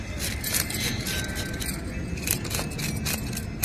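A knife blade scraping scales off a whole fish: a loose series of short, crisp scratches and ticks.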